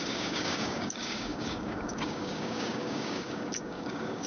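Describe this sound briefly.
A dog pushing and digging through deep snow: scattered crunching and scraping with several sharp clicks, over a steady hiss.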